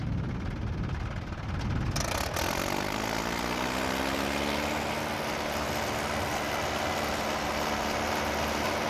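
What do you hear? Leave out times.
Tractor engine sound running in several spliced stretches that switch abruptly.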